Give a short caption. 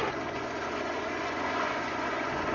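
Outboard motors of Thundercat inflatable race boats running at speed.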